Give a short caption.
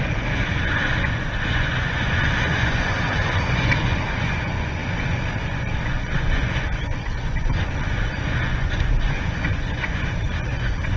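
Wind buffeting the microphone of a camera on a moving bicycle: a steady low rumble with a hiss over it.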